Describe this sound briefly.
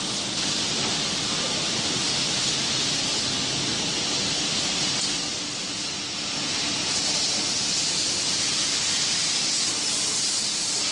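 Anderson PTP-5013 CNC boring machine at work drilling cam-lock holes in wood panels, with the steady noise of its spindles, head travel and dust extraction.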